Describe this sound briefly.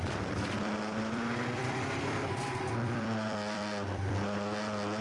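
Folkrace car's engine heard from inside the stripped cabin, revving hard under racing load and rising and falling with the throttle.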